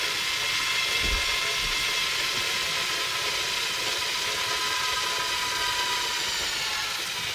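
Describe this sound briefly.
Sony SLV-D350P DVD/VHS combo's internal mechanism running with a steady whine and hiss.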